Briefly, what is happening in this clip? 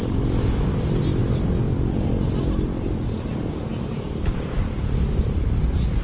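The twin Pratt & Whitney R-1830 radial engines of a Consolidated PBY Catalina flying boat running at taxiing power on the water, a steady drone.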